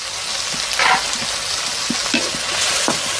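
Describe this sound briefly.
Long beans and onion sizzling in a hot wok while being stir-fried with a wooden spatula.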